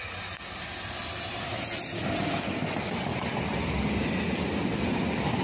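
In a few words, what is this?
diesel locomotive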